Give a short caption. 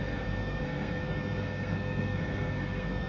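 Steady machinery drone of a power-station control room, a low hum with two thin steady whining tones over it that do not change.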